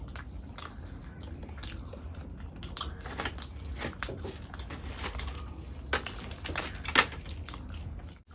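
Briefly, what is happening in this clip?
Close-miked eating sounds of people eating chole bhature by hand: chewing, biting and soft wet mouth clicks throughout.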